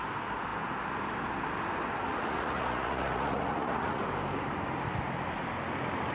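Road traffic noise: a steady rush of tyres and engines from the road, swelling gently to its loudest about halfway through and then easing.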